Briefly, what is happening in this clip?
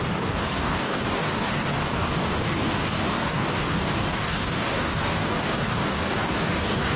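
Steady rush of a fast mountain stream tumbling over rocks as white water.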